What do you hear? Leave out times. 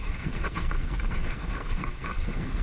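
Wind rumbling steadily on the camera microphone, with scattered light clicks and several brief high-pitched sounds spread through.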